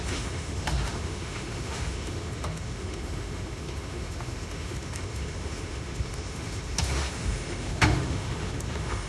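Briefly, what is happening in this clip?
Beef-lung sambal in red chilli paste sizzling in a pan as it is stirred with a wooden spatula and cooked down to dry out its liquid. A steady frying hiss, with a few sharp knocks of the spatula against the pan.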